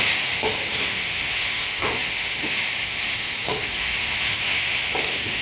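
Chopped vegetables (green chillies, tomatoes, carrot and onion) sizzling steadily as they fry in hot oil in a pan. A steel spoon stirs them, knocking and scraping sharply against the pan about five times.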